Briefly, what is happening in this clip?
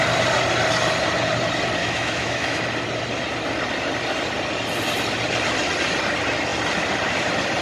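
A freight train rolling past, its wheels clattering over the rails, with a thin high ringing tone over the rumble.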